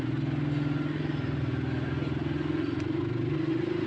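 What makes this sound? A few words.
engine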